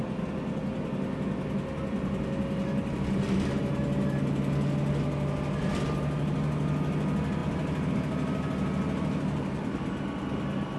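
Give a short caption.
Interior drone of a MAN Lion's Classic city bus under way: its MAN E2876 turbocharged CNG engine running, with whine from the ZF Ecomat 6HP504C six-speed automatic gearbox.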